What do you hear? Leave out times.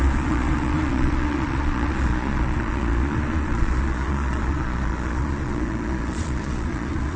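PKP Intercity EP07 electric locomotive hauling its passenger carriages past at low speed, motors humming with a tone that rises as it gathers speed, over a steady rumble of wheels on rail.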